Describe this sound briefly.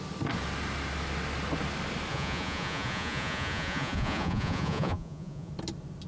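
Genesis G90's power panoramic sunroof moving: a steady low motor hum with sharp clicks and knocks from the mechanism.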